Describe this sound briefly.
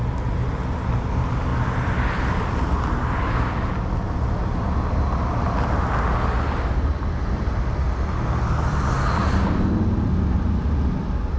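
Road and traffic noise from a car driving through city streets: a steady low rumble.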